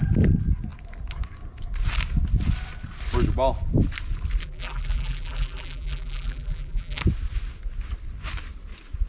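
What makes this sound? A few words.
chainsaw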